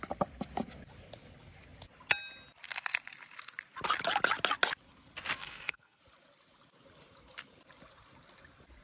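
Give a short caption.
Raw steak sizzling on a hot stone slab over a wood fire, in two loud stretches that cut off abruptly. Between them come scattered taps and clinks of handling.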